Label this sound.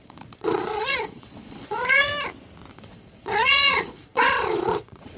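cat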